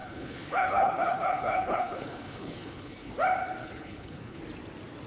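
A dog giving high-pitched whining calls: a short one at the start, a long wavering one about a second in, and another short one past three seconds. Rain hisses steadily underneath.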